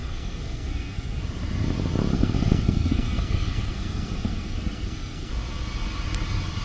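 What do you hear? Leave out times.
Low, distant rumble of the Falcon 9 first stage's Merlin engines during ascent, heard from the ground. It swells and fades in waves.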